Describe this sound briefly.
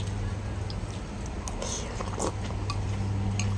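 A person chewing and slurping noodles, with light clicks of a fork and spoon against the bowl, over a steady low hum.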